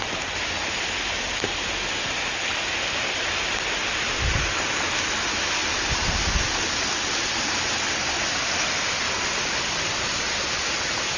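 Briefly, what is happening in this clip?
Steady rush of a swollen, muddy stream running high, with a few sharp clicks and a couple of low bumps.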